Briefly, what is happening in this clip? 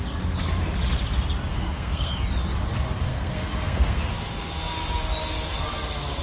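Outdoor ambience: small birds chirping and calling now and then over a low, steady rumble.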